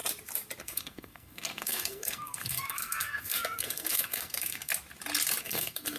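Plastic packaging being handled and opened: irregular crinkling with many small sharp clicks.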